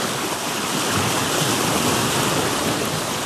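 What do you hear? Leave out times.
Sea water rushing along a sailboat's hull under sail, mixed with wind: a steady, even rush that swells a little now and then.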